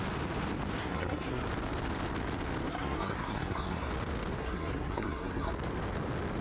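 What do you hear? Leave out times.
Sodi rental kart's engine running hard at racing speed through a corner and onto a straight, recorded from a helmet chin-mount camera, with a strong rush of wind noise over it.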